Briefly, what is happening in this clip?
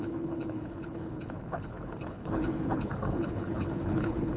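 Truck engine heard from inside the cab while driving, a steady drone whose pitch shifts in steps as the truck changes gear.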